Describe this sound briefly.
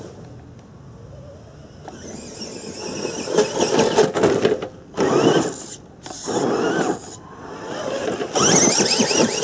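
Tamiya Lunchbox RC monster truck's electric motor and gearbox whining in repeated bursts of throttle, rising and falling as it drives away and comes back.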